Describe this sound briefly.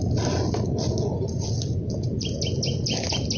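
Small birds chirping, with many short high tweets scattered through, over a steady low background noise.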